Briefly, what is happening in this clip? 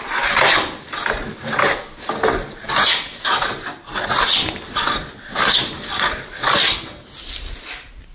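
Stanley hand plane taking shavings off a twisted softwood 2x4.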